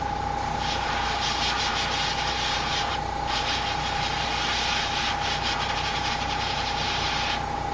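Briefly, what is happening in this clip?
Airbrush spraying paint, a steady hiss of air that stops for a moment several times as the trigger is let off, over a constant high-pitched whine and low hum.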